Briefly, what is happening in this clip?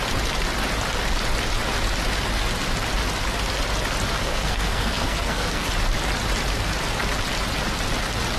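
Steady rainfall, a continuous hiss of rain with many small drop ticks through it, over a steady low rumble.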